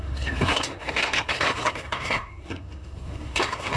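Rusty steel brake rotors clanking and clinking against one another and against the plate of a scrapyard lifting electromagnet as it pulls them up from the pile. Two runs of rapid metal clinks with a short lull between them, after a low machine rumble that fades in the first half-second.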